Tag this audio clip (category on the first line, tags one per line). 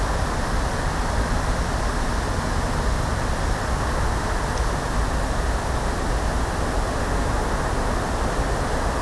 Soundscapes > Nature
field-recording
meadow
phenological-recording
soundscape